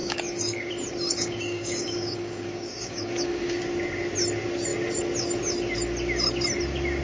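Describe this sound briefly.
Northern cardinal nestlings begging for food.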